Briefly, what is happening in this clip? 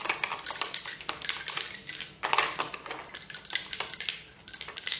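Wooden lace bobbins clicking and clacking against one another in quick, irregular runs as the pairs are worked across a bobbin-lace pillow.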